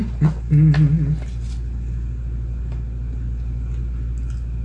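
A man humming with his mouth closed: a few short "mm" sounds in the first second and a half, the last one longer and wavering in pitch. A steady low hum runs underneath.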